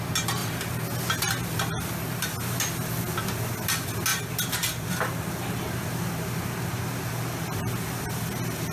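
Shrimp and vegetables sizzling on a Mongolian barbecue flat-top griddle as metal spatulas stir and scrape them, with sharp clacks of metal on the griddle through the first half. A steady low hum runs underneath.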